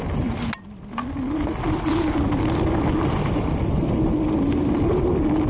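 Mountain bike riding on a dirt trail, heard from a helmet camera: a steady rumble of tyres and wind noise with a buzzing tone that wavers in pitch, and a sharp knock a little over half a second in.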